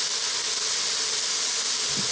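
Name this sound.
frying food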